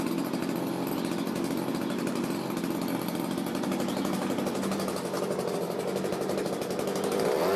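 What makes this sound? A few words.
leaf blower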